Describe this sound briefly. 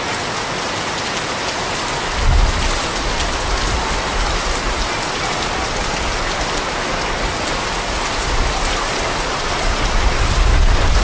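Steady rain falling, with thunder.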